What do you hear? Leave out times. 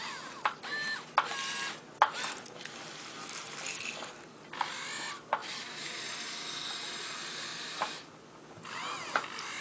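Electric motors of a Kyosho Komatsu remote-control model excavator whining in short spurts as the boom, arm and swing are worked, the pitch rising and falling, with several sharp clicks in between.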